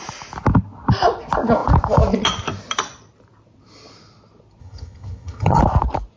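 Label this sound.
laughter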